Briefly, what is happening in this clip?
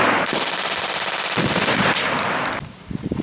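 Automatic gunfire.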